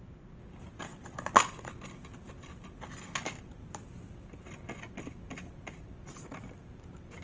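Plastic DVD case being handled and opened: scattered small clicks and rattles of the plastic, with a sharp click about one and a half seconds in and another cluster a little past three seconds.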